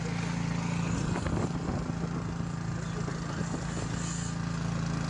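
Gasoline-powered salvage pump running steadily, its small engine droning as it pumps water out of a swamped jet ski, with the discharge gushing over the side of the boat.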